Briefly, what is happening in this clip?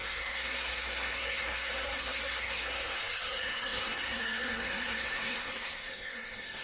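Turin SD40 single-dose coffee grinder running, its burrs grinding a dose of espresso beans with a steady whirring grind.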